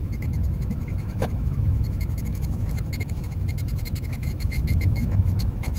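Deshedding brush raking through a short-haired dog's moulting coat: a run of quick, faint scratching strokes that crowd closer together near the end, as loose undercoat is pulled out.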